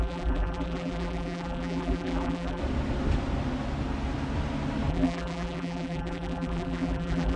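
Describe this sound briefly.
A steady low mechanical drone with an engine-like hum under a noisy hiss, holding level throughout.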